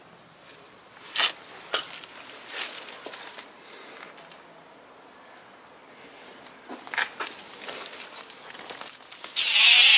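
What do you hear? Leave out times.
Light rustling and handling in garden plants.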